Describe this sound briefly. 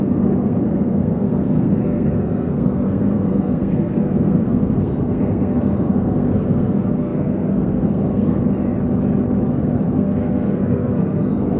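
Kawasaki KLR 650's single-cylinder engine running steadily at highway cruising speed, with wind rush over the helmet-mounted microphone.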